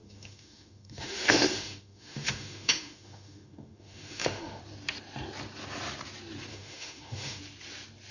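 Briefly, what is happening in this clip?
Cutlery clinking and scraping against a plate while eating, in irregular clicks and short bursts.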